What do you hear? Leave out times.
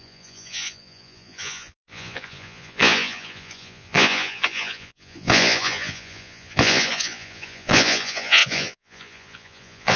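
Dry bamboo stems and dead brush cracking and snapping as they are pulled out, broken and thrown aside.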